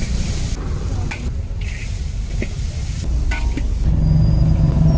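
Oil and vegetables sizzling in a large metal wok as a metal spatula stirs and scrapes, with sharp clanks of the spatula against the pan. A low rumble runs underneath, and a steady hum grows louder over the last second or so.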